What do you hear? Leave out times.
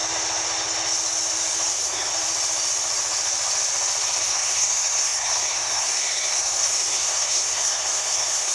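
Large vertical band saw ripping a log lengthwise into slabs: a steady, high-pitched sawing noise from the blade in the wood, with the machine running underneath and no break.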